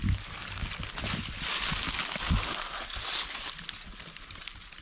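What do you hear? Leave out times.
Rustling and crunching of dry scrub and leaf litter as someone walks through bush.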